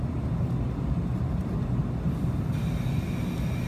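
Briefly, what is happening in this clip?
Steady airliner cabin noise during the climb after takeoff: a loud, even rumble of the jet engines and rushing air heard from a window seat.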